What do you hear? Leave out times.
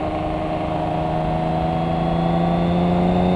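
BMW K1600 GT's inline-six engine heard from on the bike while riding at speed on a race track, over steady wind and road noise.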